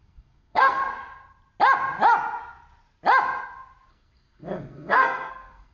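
A dog barking repeatedly, about six sharp pitched barks roughly a second apart, each trailing off quickly, with two barks in quick succession about one and a half seconds in.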